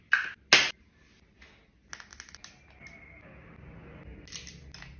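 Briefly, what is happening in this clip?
Skincare bottles and jars being picked up from and set back down on a stone tray.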